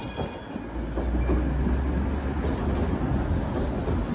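Tatra tram running on the rails: a high whine that fades within the first second, then a low steady rumble with rail noise.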